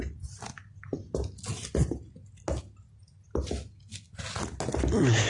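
A Pomeranian play-biting and chewing at a knit sleeve: a run of short nibbling, scuffling and rustling sounds of teeth, fur and fabric, louder about four and a half seconds in.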